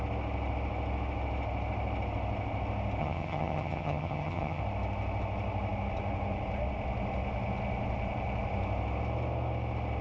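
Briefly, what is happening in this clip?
900 hp Trophy Truck engine idling steadily, heard from inside the cockpit.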